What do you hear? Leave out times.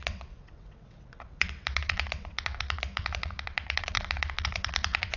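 Furycube F75 mechanical keyboard, stock and unmodified, with factory-lubricated Matcha Latte V2 switches on a polycarbonate plate, being typed on quickly and continuously. There are a couple of brief pauses in the typing.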